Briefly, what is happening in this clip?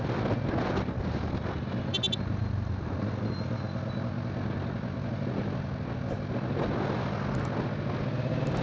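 Sport motorcycle's engine running under way, its pitch rising and falling as the rider accelerates and shifts, over steady wind and road noise. A few short horn beeps sound from traffic.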